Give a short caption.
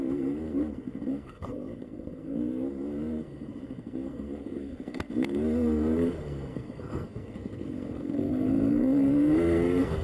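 Dirt bike engine revving up and down again and again as the rider opens and closes the throttle.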